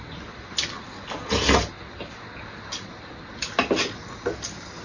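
Eating sounds: a spoon scraping and tapping on a metal plate of rice, with chewing and lip smacks. A handful of short sounds are spread through, the loudest a little under two seconds in.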